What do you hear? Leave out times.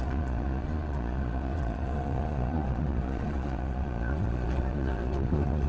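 JR Central 313 series electric train running, heard from inside its front car: a steady low rumble with the traction motors' whine rising slowly in pitch as it picks up speed, and occasional clacks of the wheels over points.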